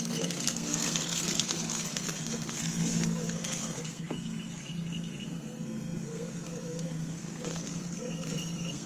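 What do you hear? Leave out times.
Radio-controlled scale truck driving through a pile of dry leaves.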